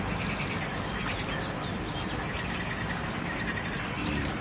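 Spawning crucian carp splashing and thrashing at the surface of shallow water among snags, a run of small irregular splashes, over a steady low rumble.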